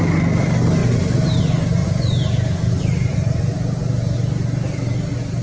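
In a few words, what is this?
vehicle engine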